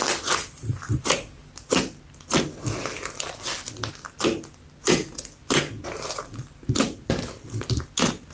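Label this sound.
slime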